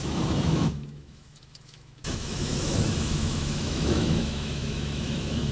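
Car engine running with steady road or engine noise; the sound falls away about half a second in and comes back abruptly about a second later.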